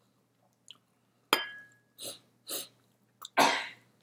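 Metal chopsticks clink once against a ceramic bowl or plate with a short ring about one and a half seconds in. Then comes close-up chewing and, near the end, a loud crunching bite into panko-breaded chicken.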